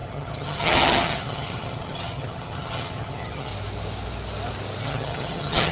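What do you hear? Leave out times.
A diesel-hauled passenger train approaching: a steady low engine drone that grows gradually louder.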